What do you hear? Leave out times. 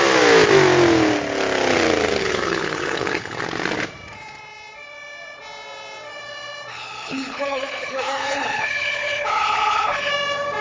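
Multi-engine supercharged modified pulling tractor at full throttle, its pitch climbing.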